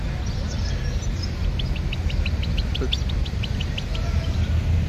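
Caged finch chirping: a run of short, quick high notes, about four a second, over a steady low rumble.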